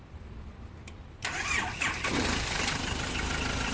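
A 2.7-litre diesel engine, cranked on a pocket jump starter's power alone with its own battery disconnected, turns over suddenly about one and a half seconds in and catches within about a second, then settles into a steady idle.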